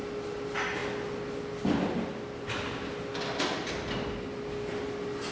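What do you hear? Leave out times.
Steady workshop background hum with one held tone, broken by a few clunks and clatters.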